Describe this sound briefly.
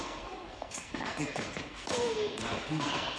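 Tennis ball struck by a racket and bouncing on an indoor hard court, in sharp knocks.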